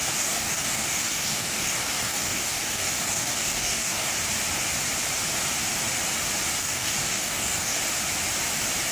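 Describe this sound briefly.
Stream water rushing over boulders through a small waterfall and rapids, a steady, even rush.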